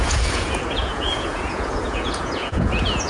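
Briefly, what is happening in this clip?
Birds chirping over outdoor ambience, with a couple of soft thumps.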